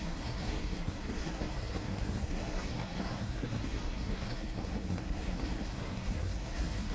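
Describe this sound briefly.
Freight train of covered hopper cars rolling past: a steady, loud rumble of steel wheels on rail with continuous clickety-clack.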